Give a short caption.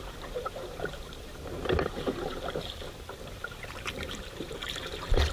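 Paddle strokes in river water.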